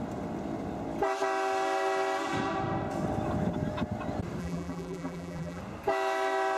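Truck-mounted train horn sounding two long blasts, each a chord of several steady tones. The first starts a little over a second in and lasts about three seconds; the second starts about six seconds in. Between the blasts the truck's road noise can be heard.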